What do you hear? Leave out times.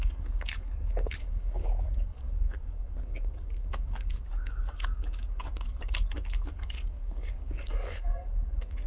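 Close-miked eating: biting into and chewing a soft bun covered in fluffy floss topping, with many small sharp mouth clicks and crackles. A steady low hum runs underneath.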